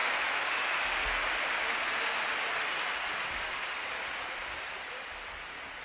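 A dense, steady hiss that fades out gradually over the last few seconds.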